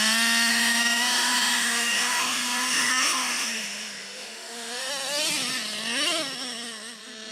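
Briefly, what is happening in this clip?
Traxxas Revo 3.3 nitro RC truck's small two-stroke glow engine running and revving, its pitch rising and falling again and again as the throttle is worked.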